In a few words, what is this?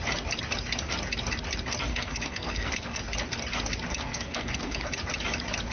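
clock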